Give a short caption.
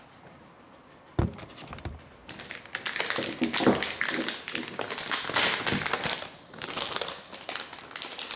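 Hard objects being handled.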